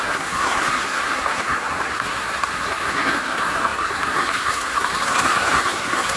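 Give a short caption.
Motorbike running steadily along a dirt track, its engine blended with an even rushing noise from the ride.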